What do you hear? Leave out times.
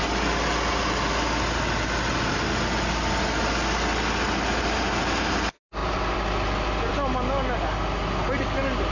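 Motorboat engine running steadily while the boat travels at speed, mixed with wind rumble and rushing water from the hull. The noise breaks off for two very short gaps.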